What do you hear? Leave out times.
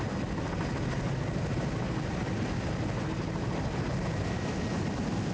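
Steady drone of the survey aircraft's engine, heard from inside the cabin.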